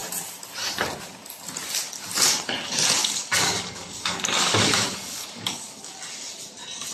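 Plastic bubble wrap rustling and crinkling as it is handled, in irregular bursts with a few light knocks.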